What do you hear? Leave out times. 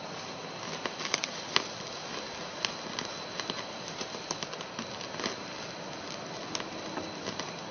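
Meat sizzling on a wire grill over an open fire, with the fire crackling and popping in sharp, irregular snaps throughout.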